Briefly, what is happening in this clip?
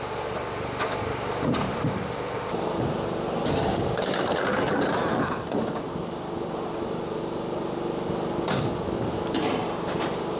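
Corrugated metal roofing sheets being handled.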